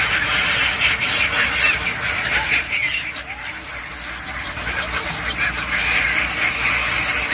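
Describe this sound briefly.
A large flock of gulls calling constantly, many overlapping harsh cries.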